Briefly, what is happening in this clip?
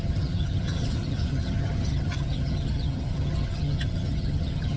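Birds chirping, many quick high falling chirps, over the steady low rumble of an idling vehicle engine, with a few faint clicks.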